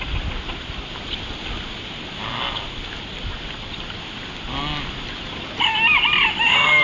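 Backyard poultry calling: a few short calls, then a louder run of wavering calls about six to seven seconds in.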